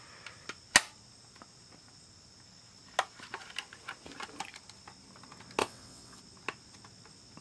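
Plastic case of a Panasonic RQ-V51 portable cassette player clicking and rattling as it is turned and squeezed in the hands, hunting for the clips that hold it shut. One sharp click about half a second in is the loudest, then a scatter of smaller clicks and taps, over a faint steady high hiss.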